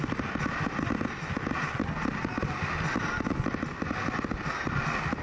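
Fireworks going off in quick succession: aerial shells launching and bursting, several bangs a second, overlapping without a break.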